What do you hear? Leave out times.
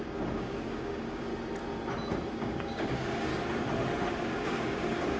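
Office multifunction colour copier running a copy job, a steady mechanical whir with a few faint ticks.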